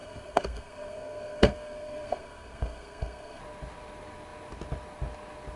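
A few isolated clicks from a computer mouse and keyboard, the sharpest about one and a half seconds in, followed by a few soft low thumps, over a faint steady electrical hum.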